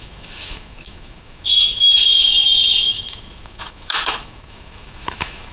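A steady high-pitched buzzing tone comes in about one and a half seconds in and lasts about a second and a half. A little later there is one sharp click, then a few lighter clicks, as a hand wire stripper is handled and set down on the bench.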